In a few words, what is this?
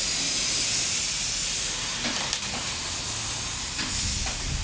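engine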